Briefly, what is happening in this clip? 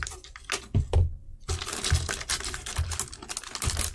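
Scissors cutting packing tape and hands handling a figure's plastic blister trays and cardboard box: a long run of irregular clicks, taps and crinkles.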